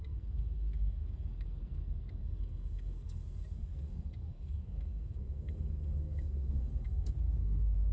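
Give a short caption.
Car cabin interior while driving on city roads.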